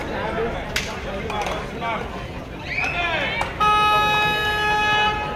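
Voices shouting over crowd noise, then a horn sounds one steady note for about a second and a half, louder than the shouting.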